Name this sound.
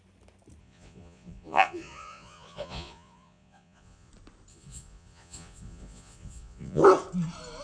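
dog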